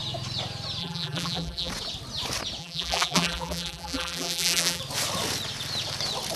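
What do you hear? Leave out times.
Short, irregular swishing strokes of a straw hand broom sweeping dry leaves across a concrete floor.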